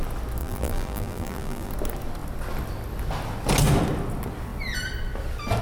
The Loop, Chicago, IL, USA - SAIC
I got into NYU! - SAIC students.